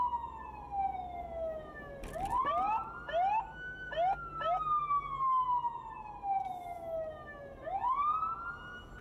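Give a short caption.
Police siren on a Jeep wailing: each cycle climbs quickly.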